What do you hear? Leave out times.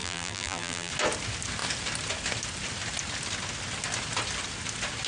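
Wood and brush campfire crackling.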